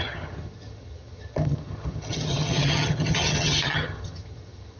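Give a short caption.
Spatula scraping along a sheet of frozen ice-cream base on a steel rolled-ice-cream cold plate.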